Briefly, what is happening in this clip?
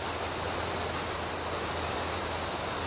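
Night insects calling.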